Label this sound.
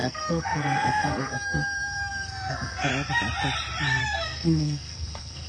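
rooster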